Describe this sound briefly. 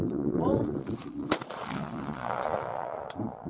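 A single shot from a Perazzi DB81 trap shotgun a moment in.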